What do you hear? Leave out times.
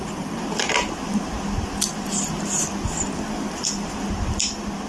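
Metal spoon clinking and scraping on a tray as it cuts through fried eggs and instant noodles, with soft wet eating sounds between. Scattered sharp clicks.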